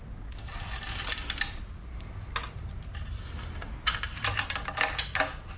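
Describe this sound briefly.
Workshop handling noise from bike parts and tools: irregular clicks and clinks throughout.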